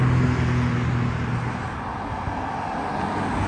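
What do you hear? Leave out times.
Road traffic on a busy multi-lane road: steady noise of cars driving past.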